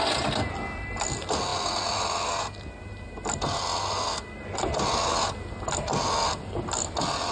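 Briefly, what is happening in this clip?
Rotary dial of a wall-mounted payphone being dialled. It starts with a few sharp clicks.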